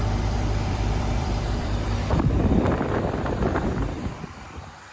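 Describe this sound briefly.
2002 Janitrol 2.5-ton central air conditioner condensing unit running: a steady compressor hum with a low drone under the rush of the condenser fan.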